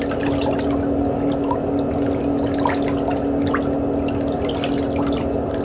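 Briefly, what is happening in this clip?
Pedicure water trickling and dripping over a steady low hum, with faint scattered ticks of a fine metal tool scraping at the big toenail's edge.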